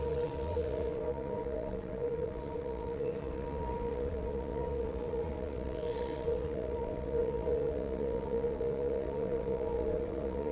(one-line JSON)
{"title": "Cetatuia Park, Klausenburg, Rumänien - Cluj, Fortress Hill project, water fountain sculptures", "date": "2014-05-27 10:15:00", "description": "At the temporary sound park exhibition with installation works of students as part of the Fortress Hill project. Here the sound of the water fountain sculpture realized by Raul Tripon and Cipi Muntean in the second tube of the sculpture.\nSoundmap Fortress Hill//: Cetatuia - topographic field recordings, sound art installations and social ambiences", "latitude": "46.77", "longitude": "23.58", "altitude": "372", "timezone": "Europe/Bucharest"}